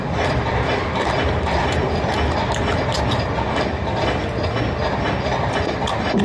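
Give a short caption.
Close-up eating sounds: a man chewing food taken by hand from a steel plate, with irregular mouth clicks and smacks.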